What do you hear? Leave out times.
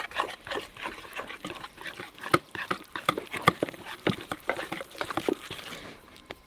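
Pestle pounding garlic in a marble mortar.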